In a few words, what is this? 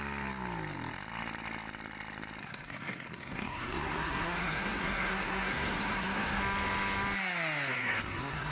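brush cutter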